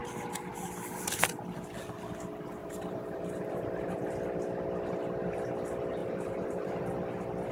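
A steady mechanical hum made of several fixed tones over a noisy hiss, with one sharp click about a second in.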